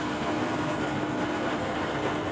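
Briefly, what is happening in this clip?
Combine harvester running steadily under load, heard from the operator's seat, its engine and threshing machinery going while the unloading auger pours grain into a trailer.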